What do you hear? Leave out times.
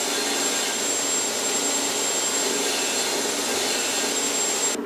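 Belt grinder grinding a pattern-welded steel sword blade: a loud, steady rushing hiss with a thin high whine.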